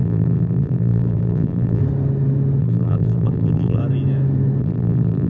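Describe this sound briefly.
Steady drone of engine and road noise heard from inside a vehicle's cabin cruising at high highway speed, with a constant low hum.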